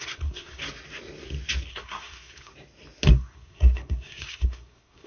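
Colored paper being handled and folded by hand, with faint rustling and creasing. A few soft low knocks come from about three seconds in, as the folded paper is pressed against the table.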